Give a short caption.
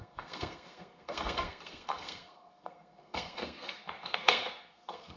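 Irregular scraping, rustling and light knocks and clicks of an in-ceiling speaker being handled into its ceiling cutout and fastened by hand.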